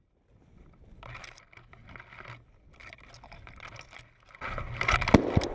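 Footsteps crunching through dry leaves and brush in irregular spells. About four and a half seconds in, a louder sudden flurry of rustling and rushing noise with two sharp knocks.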